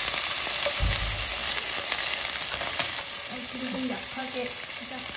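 Garlic and onion sizzling as they stir-fry in oil in a pan, stirred with a utensil.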